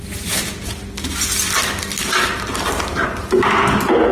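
Disposable plastic gloves crinkling and rustling as they are pulled off the hands, then a plastic tub knocked against a shelf twice near the end.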